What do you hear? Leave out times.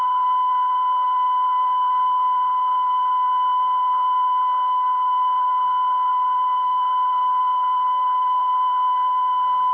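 Television test-card line-up tone: a single steady 1 kHz tone, held unbroken, with a faint hiss beneath it.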